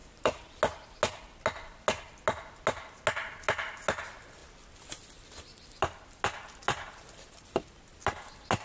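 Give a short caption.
Hatchet chopping into a branch lying on the ground.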